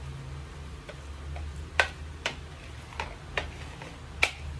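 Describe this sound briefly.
Steel spoon stirring a thick, wet spice paste in a ceramic plate.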